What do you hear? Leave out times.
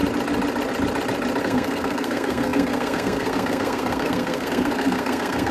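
Lada treadle sewing machine running under foot power, purring with a rapid, even clatter over a steady hum.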